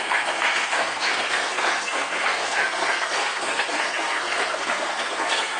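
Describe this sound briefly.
Audience applauding.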